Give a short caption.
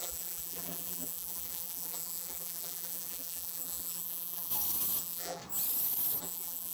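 Tiny electric motors of a micro-scale RC Liebherr PR 734 bulldozer model running as its dozer blade is raised and tilted: a steady high whir.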